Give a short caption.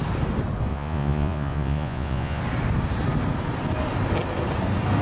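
Several muscle and classic car engines passing one after another, revving and accelerating with rising and falling engine pitch, over road and wind noise. The sound changes abruptly several times as one car gives way to the next.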